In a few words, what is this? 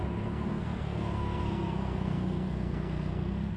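go-kart engine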